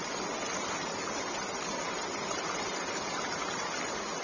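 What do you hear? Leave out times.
Fast mountain river rushing over rocks: a steady, even noise of running water.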